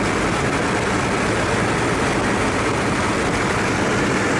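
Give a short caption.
1929 Ford Tri-Motor's three Pratt & Whitney nine-cylinder radial engines and propellers droning steadily in flight, heard inside the cockpit.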